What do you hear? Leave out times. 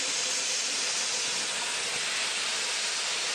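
Steady hiss of steam escaping around the cylinders of a Beyer Peacock NRZ class 16A Garratt steam locomotive.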